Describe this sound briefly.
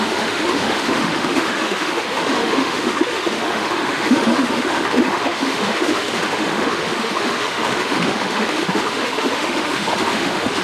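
Creek water rushing steadily over and around a log jam, a constant splashing flow.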